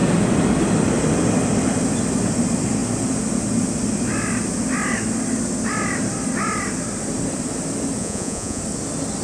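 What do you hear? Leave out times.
Two DD51 diesel-hydraulic locomotives working in multiple, their engines giving a steady low drone as the train approaches.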